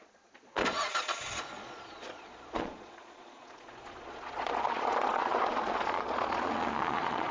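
A vehicle engine starts suddenly about half a second in and runs at idle, with a short knock about two and a half seconds in. From about four and a half seconds in it grows louder with a rough crunching noise as the vehicle pulls away over gravel.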